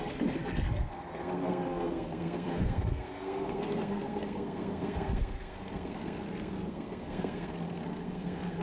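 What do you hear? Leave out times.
Electric mountain bike's motor whining, its pitch rising and falling with speed, over tyre noise on a dirt trail, with several knocks and rattles as the bike goes over bumps.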